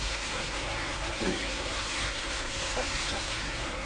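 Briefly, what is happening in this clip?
Writing by hand: steady scratchy rubbing strokes of a pen or chalk on the writing surface.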